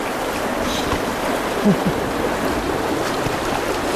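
Fast river water rushing steadily, with one brief low thump about two seconds in.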